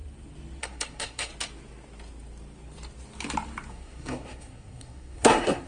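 Hard plastic toy kitchen pieces clicking and knocking as they are handled: a quick run of four light clicks about half a second in, then the loudest event, a clatter just before five and a half seconds in as the toy grill rack is lifted off.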